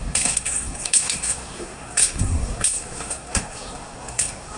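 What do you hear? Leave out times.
A garden hoe chopping into loose, soft soil.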